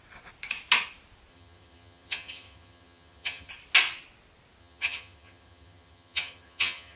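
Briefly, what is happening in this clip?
Paintball markers firing.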